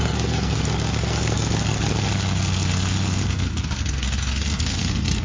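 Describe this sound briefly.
Sand car's V8 engine running at low speed through open exhaust as the car creeps out of a trailer.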